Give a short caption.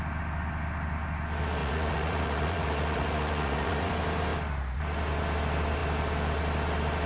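Steady low mechanical drone with several steady humming tones, like a vehicle engine running at an even speed, with no revving.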